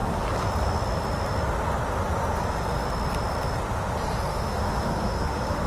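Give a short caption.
Steady low outdoor rumble with no single source standing out.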